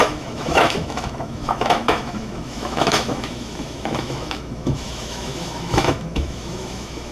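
Crinkling and rustling of a diamond painting canvas and its plastic cover film as they are handled and pressed flat by hand. There are a few short crackles, the loudest about three seconds in.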